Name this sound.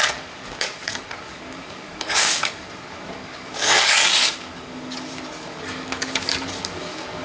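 knife cutting paper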